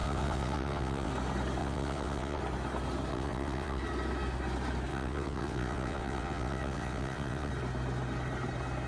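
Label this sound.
diesel engine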